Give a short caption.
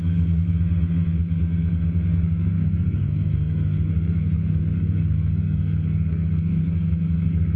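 Multirotor drone's electric motors and propellers humming steadily, heard from the drone's own on-board camera.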